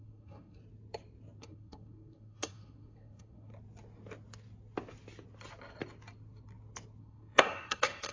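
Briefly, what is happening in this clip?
Sharp plastic clicks and scraping as a thin pry tool works the display cover off an electric scooter's handlebar stem.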